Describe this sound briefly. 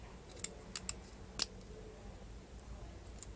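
Plastic LEGO Technic parts clicking as beams and panels are pressed onto friction pins in a frame: about a dozen sharp clicks at irregular intervals.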